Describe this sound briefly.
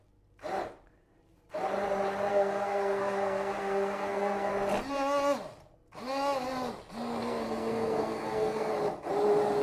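Hand-held immersion blender motor running steadily while puréeing a pot of boiled chicken and egg.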